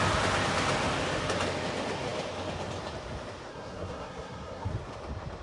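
A JR Shikoku 2700-series diesel express train passing at speed, its engine and wheel noise fading as the last car goes by and the train moves away. A few sharp wheel knocks come in the second half.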